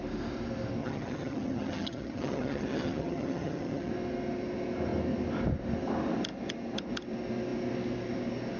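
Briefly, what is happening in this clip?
Steady mechanical hum with several held tones, echoing in a concrete stairwell, with footsteps on the stairs.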